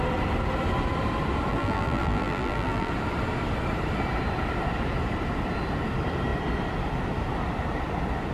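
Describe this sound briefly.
JR Central 315 series electric train pulling away from a station platform.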